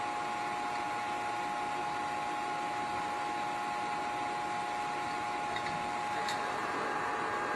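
Heavy-duty lathe running with a steady drone and a constant whine, and one short click about six seconds in.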